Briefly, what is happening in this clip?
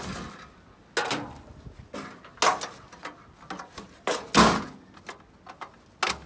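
Irregular clicks, knocks and clatter of a dryer's sheet-steel front panel and plastic door ring being handled and pried apart with a hand tool.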